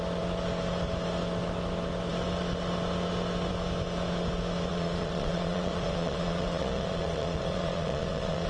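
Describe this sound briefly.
Yamaha XJ6F motorcycle's 600cc inline-four engine running at an even pitch while cruising, with wind noise over it.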